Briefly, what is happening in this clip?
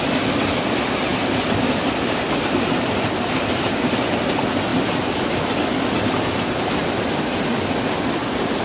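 Mountain stream running over granite rocks and a small cascade, a steady rush of water.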